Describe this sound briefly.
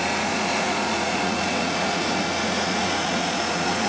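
CWI-S1701 17-inch drum sander running while a board is fed through on its conveyor feed belt. It is a steady machine noise with a held whine.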